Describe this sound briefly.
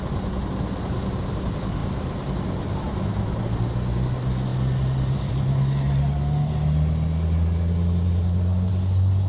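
Heavy diesel engine idling steadily.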